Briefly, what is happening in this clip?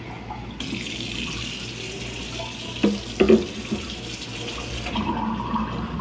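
A few sharp knocks and bumps close to the microphone.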